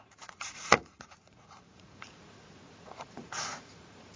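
Small clicks and rustles of fingers handling a foil-wrapped Kinder Surprise chocolate egg, with a sharp tap about a second in and a short rustle past the middle.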